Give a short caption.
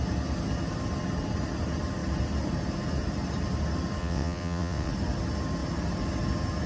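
Steady low hum and rush of air inside the cabin of an Embraer ERJ-145 regional jet before departure.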